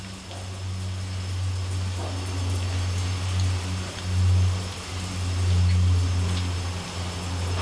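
A low, steady mechanical hum that swells twice near the middle.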